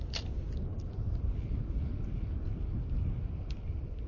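An ultralight spinning rod being cast: a single sharp swish about a third of a second in, then a few faint ticks. A steady low rumble runs underneath and is the loudest sound.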